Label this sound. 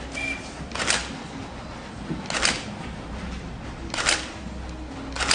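camera shutter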